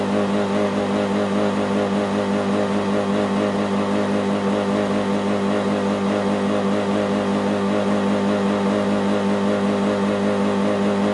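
Car engine held revved with the accelerator pressed down, running at a constant pitch with no rise or fall.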